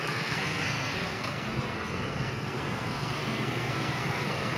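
Steady street traffic noise: a continuous hum of passing motor vehicles, with no single event standing out.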